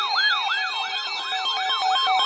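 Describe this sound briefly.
Weather radio alert alarm sounding, set off by a test of the tone alarm.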